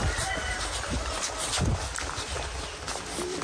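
Footsteps walking on a stony dirt road, dull thuds coming roughly once a second over a haze of outdoor noise.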